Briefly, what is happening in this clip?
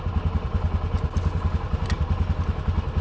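Red 4x4 ATV engine idling steadily, with the metal height adjuster of a homemade snowplow blade being worked by hand.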